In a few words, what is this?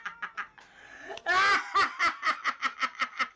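laughter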